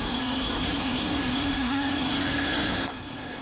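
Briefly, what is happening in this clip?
A steady motor drone with a constant hum under a broad hiss.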